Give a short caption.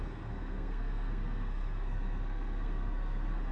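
Loud, steady rumble and rush of a car in motion, heard from inside the car.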